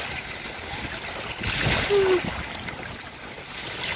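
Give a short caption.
Wind gusting across the microphone over a soft wash of small waves.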